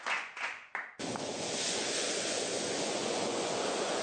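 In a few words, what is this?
ocean surf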